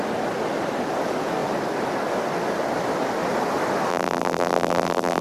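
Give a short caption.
Ocean surf washing up a sandy beach.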